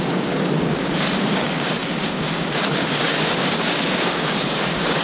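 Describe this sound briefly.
A tarp rustling as it is gathered and folded by hand.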